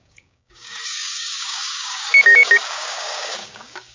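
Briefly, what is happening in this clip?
Messaging-app notification tones.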